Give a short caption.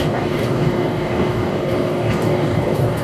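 Cabin sound of a Toyohashi Railroad 780-series tram as it slows to a stop and stands there: a steady hum and low rumble, with a few sharp clicks and knocks.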